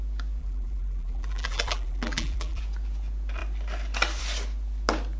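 Cardboard and paper handling: a CD booklet being worked out of the pocket of a cardboard digipak, with light rustles, taps and clicks, and a short sliding rustle near the end as it comes free and is laid down on a wooden table.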